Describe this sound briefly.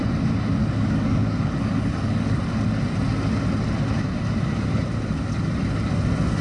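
Claas Lexion 460 combine harvester running steadily as it cuts oilseed rape, its engine and threshing machinery making a continuous drone.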